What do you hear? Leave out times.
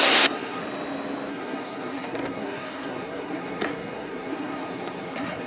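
Benchtop bandsaw running with a steady hum, its blade cutting wood.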